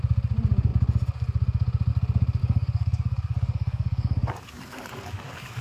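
Motorcycle engine running at a steady pace with a regular low pulsing beat. About four and a half seconds in it cuts off abruptly, leaving a quieter low rumble.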